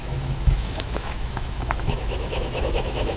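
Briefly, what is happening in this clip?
Steel fine nib of a Waldmann Tuscany fountain pen writing on paper, with faint scratching and a few light ticks.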